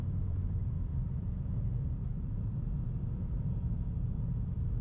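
Steady low rumble of a Honda Civic Si cruising at a constant pace, its engine and tyre noise heard from inside the cabin.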